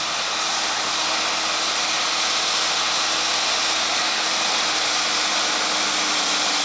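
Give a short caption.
Fendt 936 Vario and Fendt 714 Vario tractors working together under heavy load to pull a deep plough: a loud, steady diesel drone with a strong high turbo and fan hiss.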